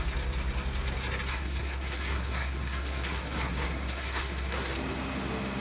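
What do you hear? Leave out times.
Doppstadt AK 560 wood shredder running, its engine and rotor giving a steady hum.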